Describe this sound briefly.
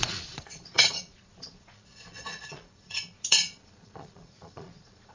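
A metal fork clinking and scraping against a ceramic plate while cooked chicken is cut up on it, in irregular bursts.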